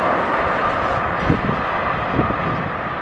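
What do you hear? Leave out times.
Freight train of rail tank wagons passing.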